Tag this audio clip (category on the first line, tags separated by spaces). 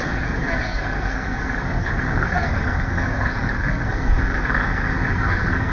Soundscapes > Nature
sound-installation data-to-sound raspberry-pi soundscape alice-holt-forest nature field-recording natural-soundscape